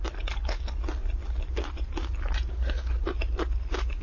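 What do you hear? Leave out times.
Close-miked biting and chewing of a crisp pan-fried flatbread with a green vegetable filling: many small irregular crunches and wet mouth sounds over a steady low hum.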